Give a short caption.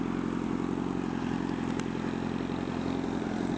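Honda CBR1000RR inline-four through a Hot Bodies Racing megaphone exhaust.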